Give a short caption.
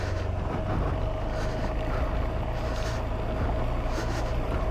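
Motorcycle's single-cylinder engine pulling steadily as the bike climbs over loose boulders, with scattered sharp knocks and rattles from the rocks and the bike, over a steady thin hum.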